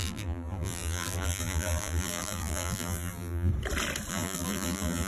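Low rumble of wind on the microphone, with scattered sharp clicks and knocks.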